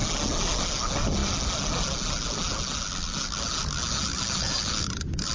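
Spinning reel being wound in, its gears giving a steady whirring. The sound briefly cuts out about five seconds in.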